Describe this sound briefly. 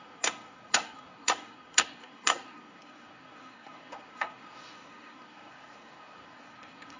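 Toggle switches on an Andover Controls AC256M relay output board flipped one after another.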